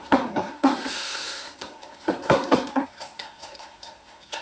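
A fork beating Yorkshire pudding batter in a glass bowl: irregular clinks of metal against the glass, with a short swishing stir about a second in.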